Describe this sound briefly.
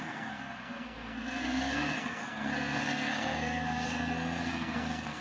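Caterpillar D6R XL bulldozer's diesel engine running hard.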